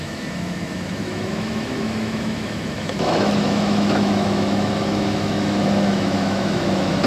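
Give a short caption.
A vehicle engine running steadily.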